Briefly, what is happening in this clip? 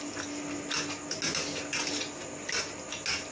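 Metal fork tapping and scraping on a steel plate while gathering noodles.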